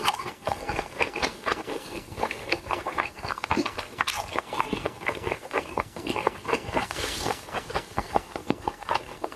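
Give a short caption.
Loud chewing of a full mouthful of Korean mixed rice.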